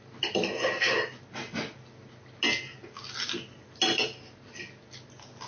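Tableware clinking on a dining table: a soft clatter of dishes about half a second in, then two sharp clinks of cutlery against a plate or bowl about a second and a half apart.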